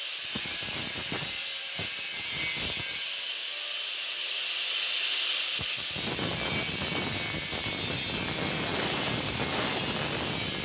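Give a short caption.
Electric angle grinder with its disc pressed against metal, a continuous high hiss.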